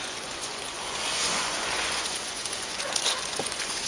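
Soft, steady rustling and handling noise that swells about one and a half seconds in, with a few faint knocks, as a wooden inner cover board is lifted off a beehive.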